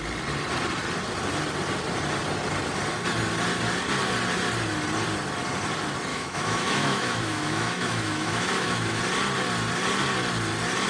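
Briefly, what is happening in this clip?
Mercedes Sprinter's OM651 2.1-litre four-cylinder turbo diesel starting at the first attempt, with cylinders freshly soaked in decarbonising cleaner. It runs loud, its pitch rising and falling over and over.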